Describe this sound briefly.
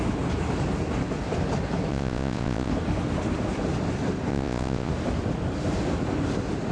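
Freight train of autorack cars rolling past: a steady, loud rumble of steel wheels on rail with clickety-clack over the rail joints.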